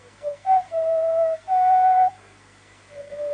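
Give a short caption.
A person whistling a slow tune in separate held notes with a slight waver, with short pauses between phrases, over a faint steady low hum.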